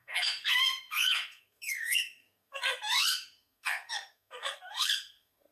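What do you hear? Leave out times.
Indian ringneck parakeet giving loud, shrill squawks.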